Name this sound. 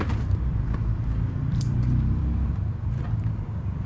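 motorcycle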